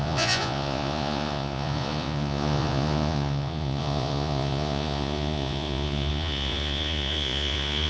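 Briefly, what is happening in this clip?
Heavy truck engine running.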